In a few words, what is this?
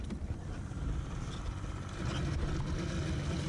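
outboard motor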